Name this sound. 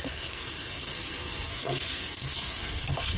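cooking utensils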